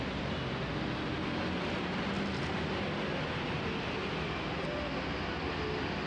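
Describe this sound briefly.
Steady, fairly loud rushing background noise, with a faint low hum underneath.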